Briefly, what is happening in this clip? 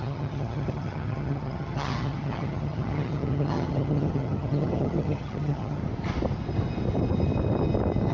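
C-class (Alstom Citadis) tram approaching on street track and drawing up alongside.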